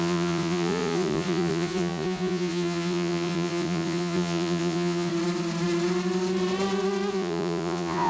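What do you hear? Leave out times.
QAV carbon-fibre racing quadcopter's motors and propellers buzzing in flight, heard from on board. The buzz holds a steady pitch with several brief swoops up and down in pitch.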